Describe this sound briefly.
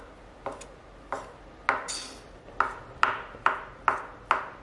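Knife chopping food on a cutting board.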